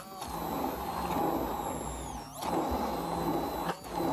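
Hand-held immersion blender running in a plastic beaker, grinding soaked almonds, poppy seeds and whole spices with a little water into a thick paste. The motor eases off briefly three times as the blade is moved through the mix.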